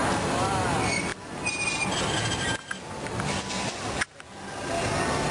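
Steady roar of a glassblower's glory hole furnace while a piece is reheated on the rod, with faint voices under it. The sound drops out abruptly three or four times and swells back each time.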